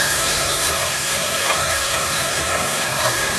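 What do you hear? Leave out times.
Electric dog grooming clippers buzzing steadily as they clip a dog's coat down short, with a few faint clicks from the blade.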